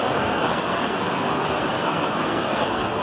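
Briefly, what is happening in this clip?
Steady rush of flowing water from a stream running through a limestone cave, an even hiss with no breaks.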